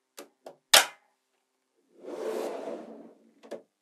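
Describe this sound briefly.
Small magnetic balls clicking sharply as strips and blocks of them are snapped together, in irregular clusters with short quiet gaps.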